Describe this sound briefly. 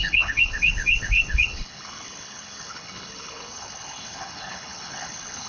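Birds chirping and calling.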